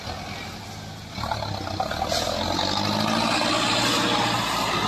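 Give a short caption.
Diesel engine of a tractor front loader running and working under load while it carries and tips gravel.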